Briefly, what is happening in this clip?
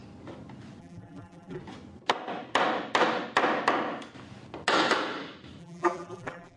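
Hammer blows on wooden timbers, knocking the pieces of a timber frame down into their joints.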